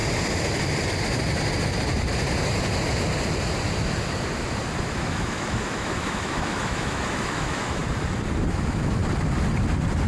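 A hill river in spate after heavy rain, white water rushing steadily over rocks, with wind buffeting the microphone.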